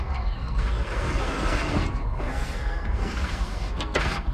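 A long corner moulding strip being handled against a box van's door frame: light rubbing and scraping with a few small clicks and knocks, the clearest near the start and about four seconds in.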